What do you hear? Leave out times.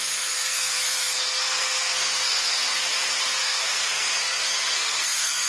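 Angle grinder with a ceramic cutting disc grinding along the edge of a granite countertop to form a bevel.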